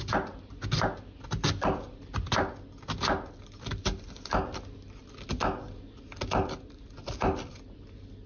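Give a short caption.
Kitchen knife chopping vegetables on a wooden cutting board.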